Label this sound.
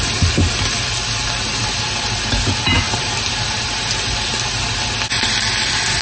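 frying pan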